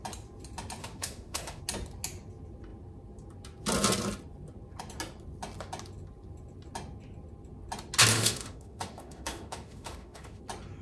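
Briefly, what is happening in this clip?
Metal spoon clinking and knocking against a stainless steel pot and mixing bowl as diced potatoes are blanched: tipped into boiling water and scooped back out.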